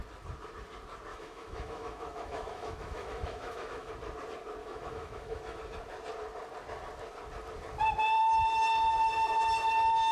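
Narrow-gauge (760 mm) forest-railway steam locomotive running, then giving one long blast on its steam whistle. The whistle is a single steady note, starts about seven and a half seconds in, and lasts about three seconds.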